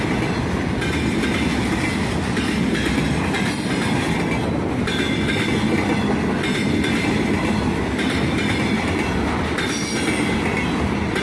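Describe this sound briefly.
Container flat wagons of a long freight train passing close by at speed, their wheels running on the rails in a steady, loud rumble.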